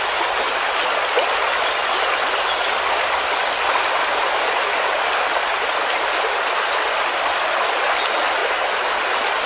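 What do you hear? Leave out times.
River water flowing steadily: a continuous, even rush.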